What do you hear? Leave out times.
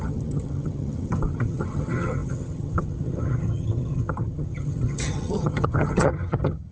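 Wind buffeting the microphone in gusts and water slapping against a plastic fishing kayak, with scattered knocks and rustles as a large fish is handled on deck.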